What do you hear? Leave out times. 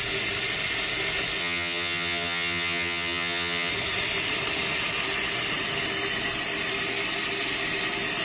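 Tough Mama stainless-steel electric kettle heating water toward a boil.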